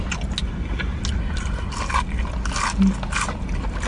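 Close-up chewing of crispy fried food (onion rings and fries): a string of short, sharp wet clicks and crackles from the mouth, over a low steady rumble.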